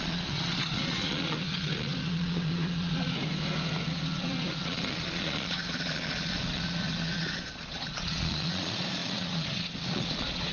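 Jeep Wrangler YJ's engine running at low speed as the locked Jeep crawls over rocks, with its pitch rising and falling several times in the second half as the driver works the throttle.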